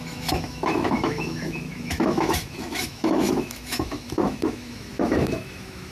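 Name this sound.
bamboo knocking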